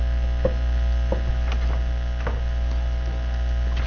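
Steady electrical mains hum, with a few faint light ticks of a marker writing on a whiteboard.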